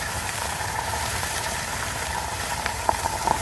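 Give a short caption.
Burger frying in a frying pan.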